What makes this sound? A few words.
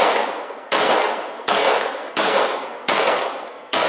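pistol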